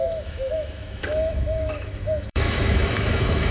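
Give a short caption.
Wind rumbling on the microphone while a pigeon coos in a run of short, arched notes.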